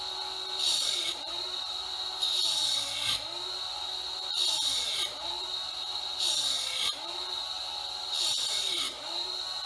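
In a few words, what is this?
die grinder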